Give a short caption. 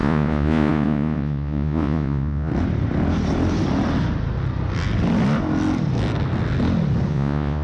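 Dirt bike engine heard close up from on board, revving hard and falling back again and again as the rider works the throttle around a supercross track.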